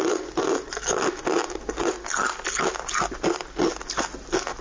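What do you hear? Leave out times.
Pieces of white, frosty ice being bitten and chewed close to the microphone: a dense, continuous run of crunches and crackles.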